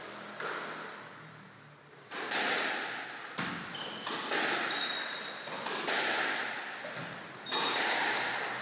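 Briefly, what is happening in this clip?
A squash rally.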